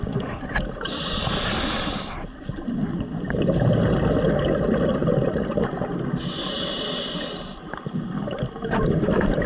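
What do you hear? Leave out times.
Scuba diver breathing through a regulator underwater.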